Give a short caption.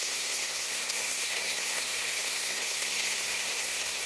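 Marinated meat sizzling on a tabletop barbecue grill plate.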